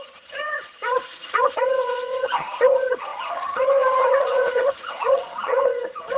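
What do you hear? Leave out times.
Beagles baying on a rabbit's scent.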